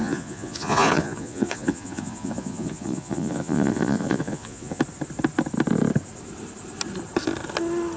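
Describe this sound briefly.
Crickets chirping in a steady, high-pitched rapid trill, with scattered clicks and short rustles over it.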